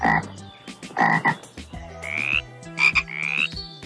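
Frogs croaking: two short croaks in the first second and a half, then from about two seconds in, a few higher calls that rise in pitch.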